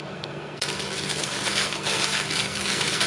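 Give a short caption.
Plastic cling film crinkling and rustling as it is stretched over a plate of mooncakes.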